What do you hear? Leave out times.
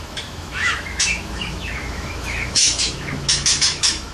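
Budgerigar (parakeet) warbling in a long, unbroken run of chattering chirps, clicks and scratchy notes.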